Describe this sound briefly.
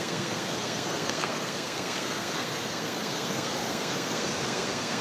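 A rocky mountain stream flowing, a steady rush of water over stones.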